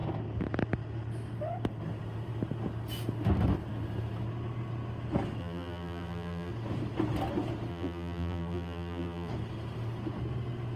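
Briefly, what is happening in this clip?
Automated side-loader garbage truck with a Labrie body, its diesel engine running while the hydraulic arm grabs, lifts and empties a wheeled recycling cart, with a series of sharp clanks and bangs.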